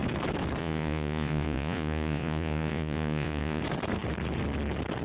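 Motorboats running at speed over choppy sea: a steady, loud rush of wind on the microphone, engine rumble and hull spray.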